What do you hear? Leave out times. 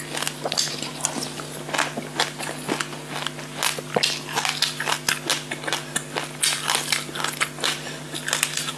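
Black sesame seeds with passion fruit crunched and chewed close to a clip-on microphone: a dense, irregular run of small crisp clicks and crackles, over a steady low hum.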